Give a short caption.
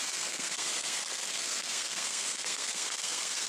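Steady rain falling on the forest's leaves, an even hiss with scattered sharp drop ticks.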